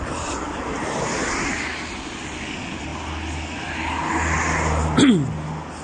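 Cars passing on the road beside the pavement, one swelling up about a second in and another about four and a half seconds in. A sudden loud knock with a short falling tone comes about five seconds in.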